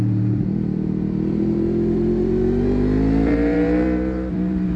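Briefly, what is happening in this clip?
Honda VFR800's V4 VTEC engine heard from the bike while riding through bends, its pitch climbing on each pull and dropping back as the rider shifts gear or rolls off.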